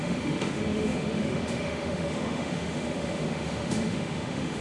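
Steady room noise: a continuous hum and hiss with a faint steady whine, and a few light clicks.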